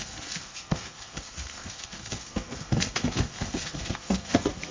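Weimaraner puppies scrambling over an upturned hollow plastic pool, their paws knocking and scratching on the plastic in an irregular patter that grows louder and busier in the second half.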